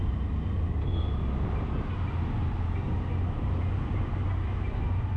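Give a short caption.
Steady road and traffic noise with a heavy low rumble of wind on the microphone, heard from a moving bicycle.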